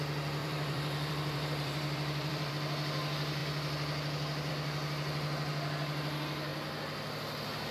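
Fishing boat's engine running steadily at sea, a constant low hum.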